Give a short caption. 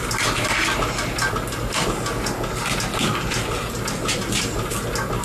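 Bengal kittens at play: scattered light taps, clicks and scuffles of paws and claws on a hard tile floor and against toys.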